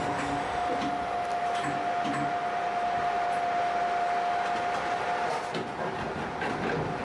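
Cab of a Kintetsu Utsube Line narrow-gauge electric train standing at a station: a steady high whine from the train's onboard equipment, with scattered clicks and knocks. The whine fades about five and a half seconds in and comes back near the end.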